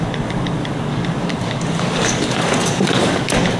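Smartphone keyboard typing clicks: a quick, even run of light ticks, then a flurry of louder, sharper taps near the end.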